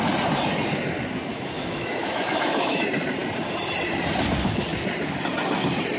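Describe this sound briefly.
Intermodal freight train of container-laden well cars rolling past close by: loud, steady wheel-on-rail noise that swells and dips as each car's wheels go by.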